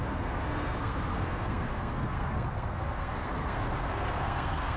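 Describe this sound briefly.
Steady road noise of a car driving through city traffic: a low rumble with tyre hiss.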